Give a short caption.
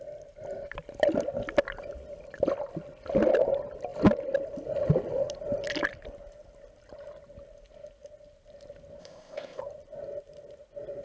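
Muffled underwater sound heard through a camera held below the surface: water sloshing and gurgling, a steady hum and scattered knocks.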